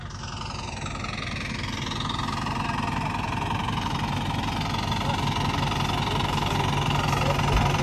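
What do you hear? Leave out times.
Tractor engines straining under heavy load while pulling a trolley stuck in a wet field.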